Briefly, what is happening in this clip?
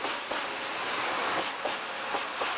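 Freight train of open gondola wagons rolling past close by: a steady rumble and rattle, with the wheels clickety-clacking over the rail joints in repeated clusters of knocks.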